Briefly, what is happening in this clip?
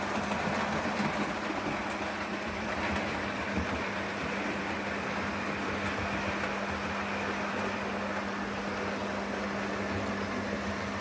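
Model railway trains running: a steady motor hum with the rolling noise of wheels on the track.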